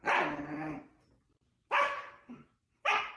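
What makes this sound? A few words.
bark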